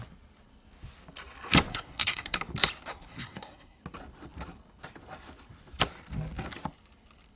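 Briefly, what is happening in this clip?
A knife cutting through packing tape along the seam of a cardboard box, with irregular scrapes, crackles and sharp knocks as the cardboard is handled and the flaps are worked open.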